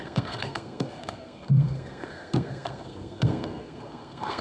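Small cardboard product boxes being handled and set down on a tabletop: a string of light taps and knocks at uneven intervals, several in quick succession at first, then single knocks spaced about a second apart.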